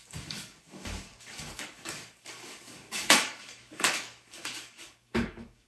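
A person getting up and walking off across a wooden floor: a series of irregular footsteps and knocks, ending with a heavier thump near the end.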